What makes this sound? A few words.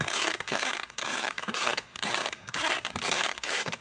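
firework battery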